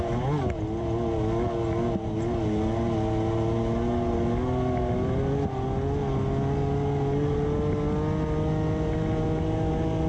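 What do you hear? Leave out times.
ATV engine running under way, loud and steady, its pitch drifting gently up and down.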